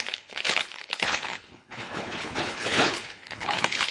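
Plastic sweet packets crinkling and rustling as they are handled and shuffled, with many small irregular crackles.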